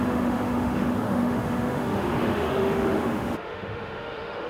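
Heavy diesel earthmoving machinery running steadily with a low engine hum. About three and a half seconds in, the sound cuts abruptly to a quieter, duller rumble.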